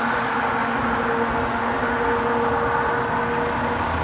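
Road traffic on a highway heard from a moving bicycle: a steady rush of passing motor vehicles, with an engine hum held through most of it that drops away near the end.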